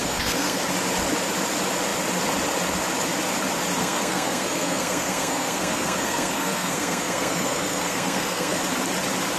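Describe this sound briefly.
A small woodland waterfall and stream rushing steadily over rocks into a pool.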